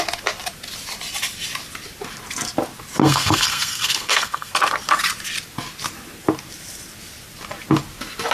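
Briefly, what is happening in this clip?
Plastic parts of an electric egg cooker being handled, with scattered sharp clicks and taps.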